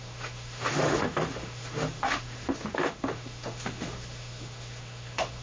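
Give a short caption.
Plastic tubing and fittings being handled and fitted: irregular clicks, knocks and rustles. Under them are a steady low hum and running water.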